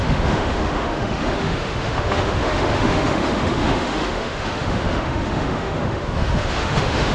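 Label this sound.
ocean waves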